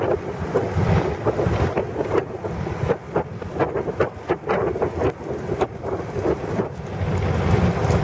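Wind buffeting the microphone over the rumble of a moving vehicle, with frequent small knocks and rattles from the ride.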